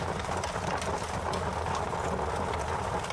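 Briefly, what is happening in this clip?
Wood fire crackling in a fireplace: irregular sharp pops and snaps over a steady hiss and low rumble.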